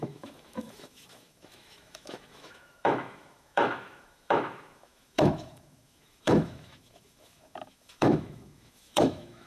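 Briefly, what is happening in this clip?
Meat cleaver chopping through a rack of lamb ribs onto a wooden cutting board.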